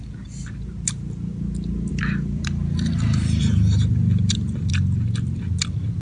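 A person chewing a raw calamondin, with wet mouth clicks and smacks scattered throughout. A low hum swells and fades in the middle.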